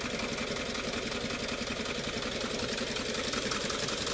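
Bharat Benz 1214 truck's diesel engine idling steadily just after a head gasket repair. The mechanic says it sounds fine, meaning it is running normally again.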